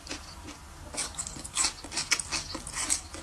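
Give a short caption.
Close-miked chewing of a person eating red pepper strips, meat and noodles.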